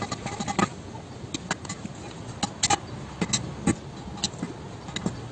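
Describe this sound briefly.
Small screwdriver turning a screw into a 1/10 RC buggy's metal chassis plate and plastic suspension mount: scattered light clicks and taps of the tool and parts.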